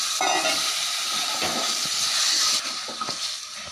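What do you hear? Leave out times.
Chicken pieces sizzling in hot oil and onions in an aluminium pressure cooker, stirred and scraped with a wooden spatula.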